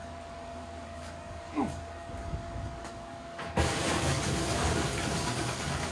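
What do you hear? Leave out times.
Red wine poured from a plastic bucket into a stainless steel tank.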